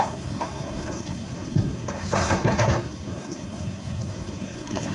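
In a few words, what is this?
stirring pot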